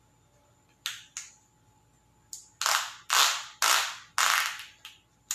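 Cycling shoe straps being ripped open and fastened by hand: a run of about nine short, sharp rasps, the loudest bunched together from about two and a half to four and a half seconds in.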